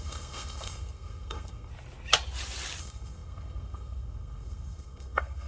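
Footsteps rustling in dry leaf litter, then a single sharp snap of wood a little under two and a half seconds in and a fainter click near the end, over a low steady rumble.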